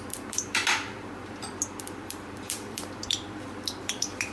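Cooking oil heating in a hot steel kadai, crackling with scattered, irregular sharp pops, a few a second and thickest in the first second.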